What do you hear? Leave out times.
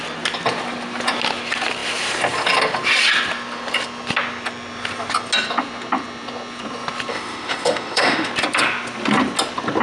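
Irregular knocks, clicks and scraping of a metal TV lift mechanism being handled against a wooden cabinet as it is positioned and bolted in, with a faint steady hum underneath.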